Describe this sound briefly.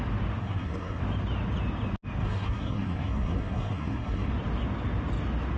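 Steady low outdoor rumble.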